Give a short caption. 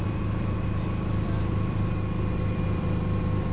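Small helicopter's engine and rotor running steadily on the ground, heard from inside the cockpit: a loud, even drone with a fast regular beat and a few steady whining tones above it.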